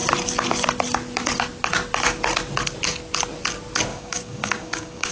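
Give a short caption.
Thin stick stirring a thick pink soap-and-salt slime mixture in a plastic tub.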